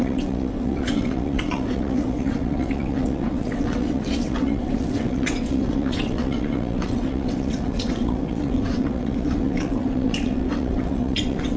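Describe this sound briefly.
Eating sounds: small wet squishy clicks of fingers working through biryani rice, and chewing, scattered irregularly over a steady low hum.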